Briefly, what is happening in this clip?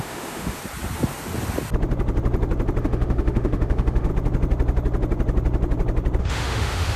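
Heavy rain and wind noise, a steady hiss that changes abruptly in level and tone several times.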